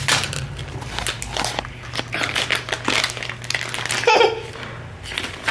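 Thin clear plastic packaging crinkling in a run of short irregular crackles as it is handled and opened by hand.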